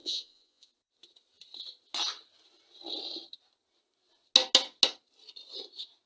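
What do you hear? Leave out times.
A metal serving spoon scraping and knocking against a metal pot and a stainless-steel plate as cooked rice is scooped and served, in short separate bursts with a light metallic ring.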